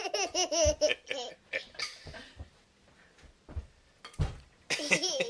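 Baby laughing in a run of high, quivering giggles, falling quiet for a couple of seconds, then breaking into laughter again near the end, with a few dull low thumps in between.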